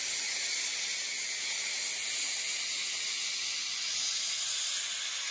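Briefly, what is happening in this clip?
Steam locomotive 5917 giving off a steady hiss of steam.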